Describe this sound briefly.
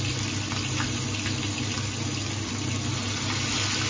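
Spice-coated whole fish frying in hot oil in a pan.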